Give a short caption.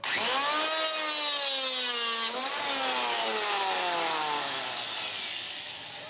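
Electric angle grinder with a cutoff disc spinning up and cutting through a steel control cable on an outboard, throwing sparks. It runs in two bursts.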